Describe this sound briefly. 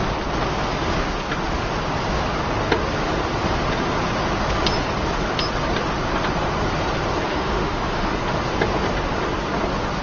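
Car cruising at a steady speed on an open road: a constant engine drone with tyre and wind noise, heard from inside the cabin.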